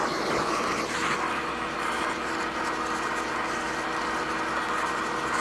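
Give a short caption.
Hand sanding an epoxy-coated seat with a foam sanding block and 80-grit paper: irregular scratchy strokes.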